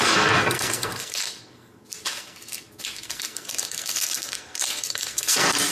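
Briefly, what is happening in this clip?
Foil trading-card pack wrappers crinkling and tearing as they are opened by hand, in irregular bursts.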